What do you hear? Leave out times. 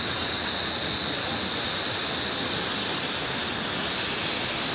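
Tropical rainforest ambience.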